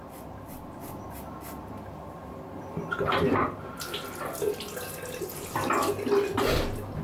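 Bathroom tap running into a sink with irregular splashing, starting about three seconds in and loudest about six seconds in.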